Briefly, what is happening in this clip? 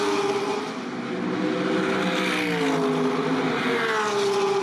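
A stream of GT3 race cars passing one after another through a slow corner, each engine note falling as it brakes and rising again as it accelerates away, with gear changes.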